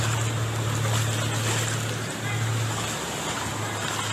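Floodwater rushing and splashing, with the steady low hum of a vehicle engine running through it.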